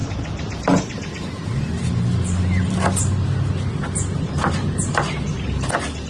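A sharp knock about half a second in as the plastic cutting board is set down on the table, then a chef's knife chopping fresh herbs on the board in a few separate, irregular strikes. Birds chirp in the background.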